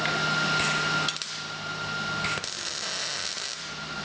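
MIG welder laying a tack weld on an exhaust pipe joint: a short spit about a second in, then a crackling buzz for a little over a second starting about two and a half seconds in.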